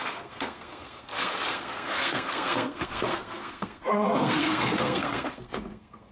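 Cardboard and foam packing scraping and rustling as a boxed laptop is pulled out of its shipping carton.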